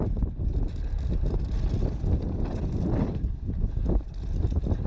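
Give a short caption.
Heavy wind noise on a GoPro's microphone while a downhill mountain bike runs fast over a loose gravel trail, with tyre crunch and the bike rattling over the bumps throughout.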